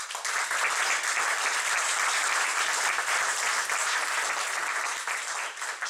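An audience of about fifty people applauding: the clapping starts at once, holds steady, and thins out and fades near the end.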